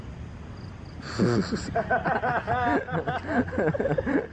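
Young men laughing and talking, starting with a sudden loud burst about a second in, over a low steady background hum.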